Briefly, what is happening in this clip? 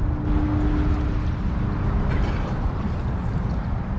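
Wind buffeting the microphone over open water on a small boat, a steady low rumble.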